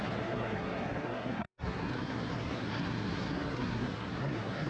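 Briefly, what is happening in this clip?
Riding noise from a Honda Click 160 scooter: wind buffeting the microphone over the hum of the single-cylinder engine, its pitch drifting slightly.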